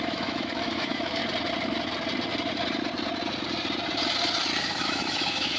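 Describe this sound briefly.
Homemade bench circular saw running steadily as its large blade rips teak logs lengthwise, a continuous mechanical whine and drone that changes abruptly a few times.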